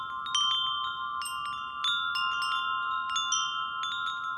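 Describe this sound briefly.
Wind chimes ringing: several metal tones struck at irregular moments and left to ring over one another.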